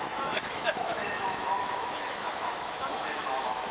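Busy city street ambience: steady traffic noise with indistinct chatter of people nearby and a few small clicks.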